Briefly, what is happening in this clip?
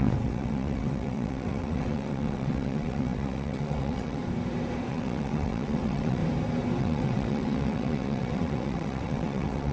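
A steady low mechanical hum.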